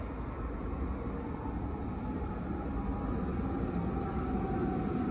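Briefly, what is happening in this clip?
Electric double-deck S-Bahn trains in an underground station.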